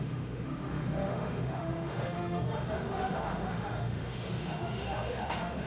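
A steady low motor-like rumble under faint background voices, with a sharp knock just before the end.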